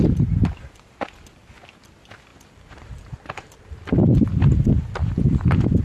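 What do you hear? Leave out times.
Footsteps crunching on a loose slate and stone path, with many sharp clicks of stones underfoot.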